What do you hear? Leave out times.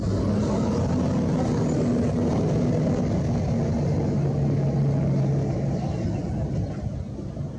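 A low, steady engine-like rumble.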